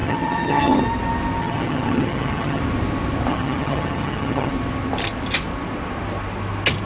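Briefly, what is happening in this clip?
Steady machinery drone of a basement pipe and boiler room.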